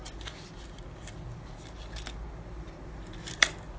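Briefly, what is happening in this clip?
Handling noise of steel fixed-blade knives and their leather sheaths as a knife is drawn from its sheath.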